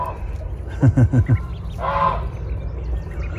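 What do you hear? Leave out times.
Ducklings and a gosling giving short calls, a few at a time with gaps between.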